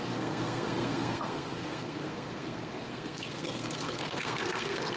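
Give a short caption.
Thick sauce being poured and stirred in metal cooking pots.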